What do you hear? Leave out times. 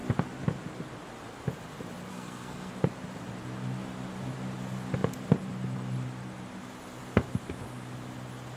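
Aerial fireworks shells bursting: about fifteen sharp bangs at irregular intervals, several in quick pairs, over a steady low hum.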